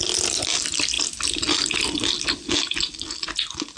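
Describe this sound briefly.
Close-miked wet, sticky eating sounds: black bean sauce instant noodles being slurped and chewed.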